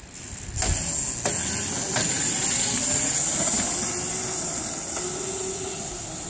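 Steady hissing noise with a few sharp clicks in the first couple of seconds. Under it is a faint hum from a small electric dirt bike riding off, fading over the second half.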